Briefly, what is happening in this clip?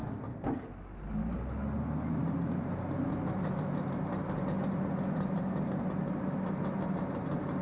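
Excavator's diesel engine running hard under load, heard from inside the cab, as the machine pushes a log truck up a soft grade.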